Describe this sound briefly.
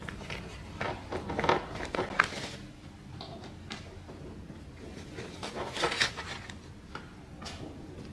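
Things being packed into a fabric handbag on a wooden table: rustling, with scattered soft knocks and clicks as a wallet and phone go in.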